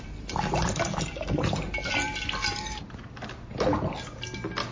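A Weimaraner splashing and slurping with its muzzle dunked in a bowl of water and ice cubes: a quick, irregular run of wet splashes.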